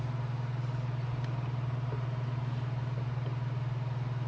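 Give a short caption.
A steady low hum.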